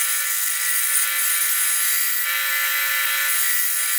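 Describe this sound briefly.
Belt sander running with a steady whine while a metal hook is pressed against the abrasive belt, adding a grinding hiss that shifts in strength as the part is worked.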